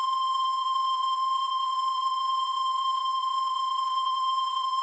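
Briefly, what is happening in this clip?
NOAA Weather Radio warning alarm tone.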